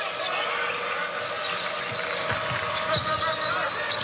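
Basketball game sound in an arena: a ball dribbled on the hardwood court, with a few sharp knocks, over a steady crowd din and a faint steady hum held through most of it.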